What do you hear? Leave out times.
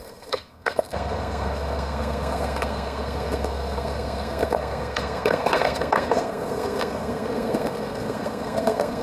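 Skateboard wheels rolling over hard ground, with sharp clacks of the board hitting the ground scattered through.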